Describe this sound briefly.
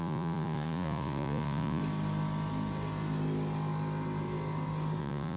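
Small fishing boat's engine running steadily under way.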